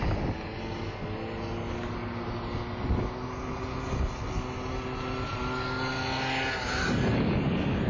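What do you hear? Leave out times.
Motorcycle engine running at a steady road speed, with wind rushing over the microphone.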